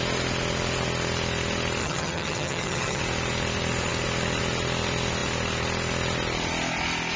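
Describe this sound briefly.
Small engine fitted with a modified GEET reactor running steadily at a constant speed, its exhaust flowing past the gas monitors.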